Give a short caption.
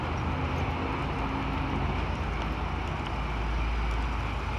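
Steady low rumble of road and vehicle noise outdoors, building gently, with a few light clicks.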